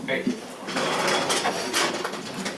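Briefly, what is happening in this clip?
Handling noise on a handheld microphone as it is carried across the stage: a handful of scattered knocks and rustles, with faint voices in the room behind.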